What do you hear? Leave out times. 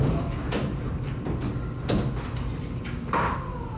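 A car door being handled and opened.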